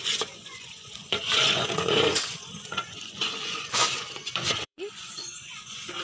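A long metal ladle stirring and scraping in a large aluminium pot of simmering curry, in irregular bursts, the loudest near the start and around one and a half seconds in.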